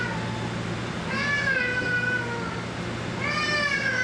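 Steel wheels of a SEPTA Route 36 Kawasaki light rail car squealing against the rails on a curve: high, wavering squeals that sag slightly in pitch, one about a second in and another starting near the end, over the car's steady low hum.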